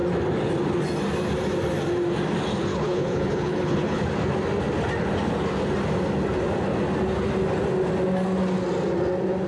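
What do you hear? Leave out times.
A full CSX rock train's loaded open-top hopper cars rolling past close by: a loud, steady rumble of steel wheels on rail, with a steady low hum running through it.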